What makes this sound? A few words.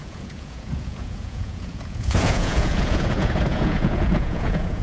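thunderstorm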